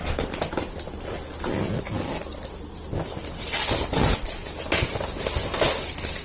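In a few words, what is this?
clicks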